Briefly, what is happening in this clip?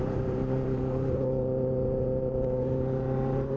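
Honda CB600F Hornet's inline-four engine running under way with a loud aftermarket exhaust, the note climbing as it accelerates.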